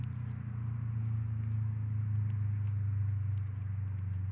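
Steady low rumble, with a few faint sticky clicks from hands kneading white glue-and-borax slime.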